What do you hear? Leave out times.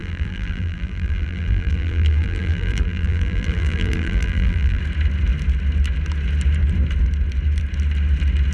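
A car driving on rain-wet streets, heard through a GoPro mounted on its hood: a heavy low rumble of wind buffeting and road noise on the camera, with scattered ticks of raindrops hitting the housing. It grows louder and softer in stretches.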